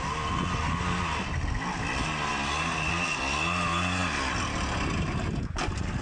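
Small moped engine running under a rider, its revs rising and falling, growing close as the bike comes up to and passes right by. A brief thump near the end.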